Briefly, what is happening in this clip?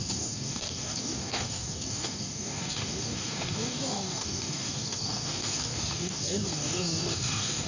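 Plastic water bottle and plastic bag being handled, with scattered light crinkles and clicks, over a steady drone of insects.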